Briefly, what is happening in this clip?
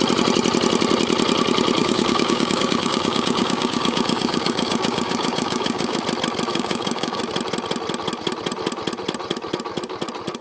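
Small diesel engine running steadily.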